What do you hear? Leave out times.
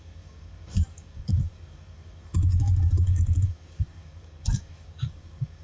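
Computer keyboard and mouse clicks while editing text.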